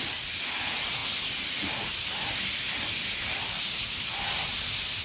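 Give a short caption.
Astro Euro Pro HE gravity-feed spray gun hissing steadily as compressed air atomises base-coat paint onto a car quarter panel.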